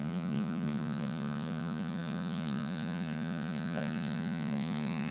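A steady low mechanical drone, like a distant motor running, with a few faint ticks over it.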